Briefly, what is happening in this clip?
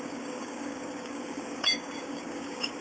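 Cockatiel pecking and nudging plastic toys on a ceramic plate: sparse light clicks and clinks.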